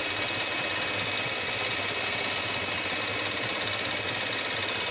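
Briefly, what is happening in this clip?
Bridgeport-style milling machine taking a 7-thousandths facing cut across the deck of an aluminum LS cylinder head with a single-point fly cutter: a steady high whine over dense cutting noise.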